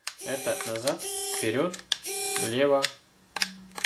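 Tiny electric motors of a toy remote-controlled mini submarine, run in air on a table, whirring in several short bursts as the transmitter levers are worked, their pitch rising as they spin up, with a steady hum near the end.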